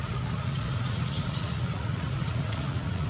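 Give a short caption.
A steady low rumble of motor-vehicle engine noise.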